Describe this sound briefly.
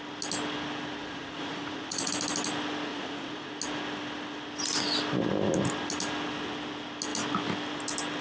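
Computer keyboard typing: scattered groups of key clicks.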